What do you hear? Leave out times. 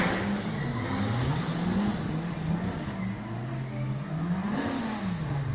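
Drift cars in a tandem slide, their engines revving up and down over and over as the tyres squeal.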